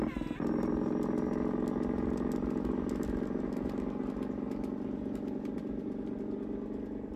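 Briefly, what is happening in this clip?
LGB G-scale model of an ÖBB class 2095 side-rod diesel running with its passenger cars.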